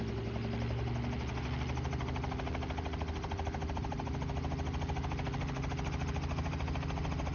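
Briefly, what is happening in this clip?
Small helicopter running on the ground with its main rotor turning.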